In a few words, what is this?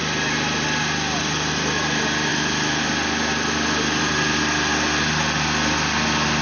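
tractor engine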